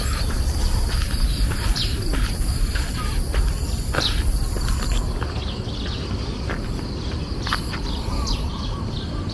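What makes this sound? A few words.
insects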